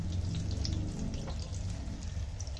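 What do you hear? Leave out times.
Battered vegetable pakoras deep-frying in hot oil in a kadhai: steady sizzling with many small crackles and pops, over a low steady rumble.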